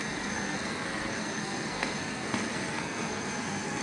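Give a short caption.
Passenger coaches of a train rolling slowly past on the track: steady wheel-on-rail running noise with a thin high whine over it and a few light clicks.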